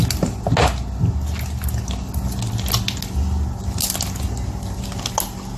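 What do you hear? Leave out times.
Hands kneading and stretching a mass of sticky neon-green slime: squishing and crackling, with scattered sharp pops.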